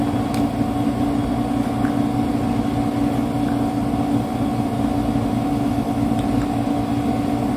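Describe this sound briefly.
A steady mechanical hum with a constant low tone, unchanging in level.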